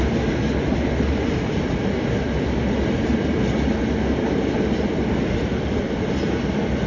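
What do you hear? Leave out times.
Freight train of empty flat wagons, hauled by a GBRf Class 66 diesel, passing close by.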